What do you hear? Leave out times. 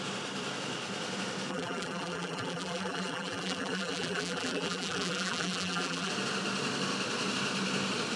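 Narrow-gauge geared steam locomotive running toward the listener, its sound growing steadily louder.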